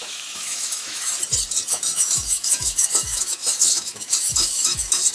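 Wire whisk stirring flour into hot, sizzling butter in a stainless steel saucepan, making a roux: a steady sizzle with repeated whisk strokes about twice a second.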